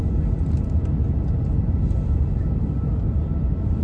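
Steady low rumble of engine and airflow noise inside an Airbus A350's passenger cabin on approach, with a faint steady whine above it and a few light clicks.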